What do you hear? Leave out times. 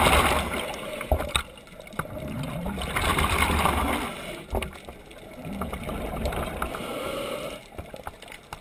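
Scuba diver's regulator exhalations heard underwater.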